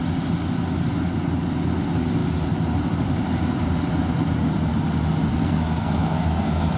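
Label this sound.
combine harvester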